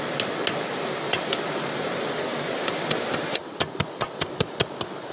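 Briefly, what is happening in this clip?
Machete blade chopping into a green wooden pole.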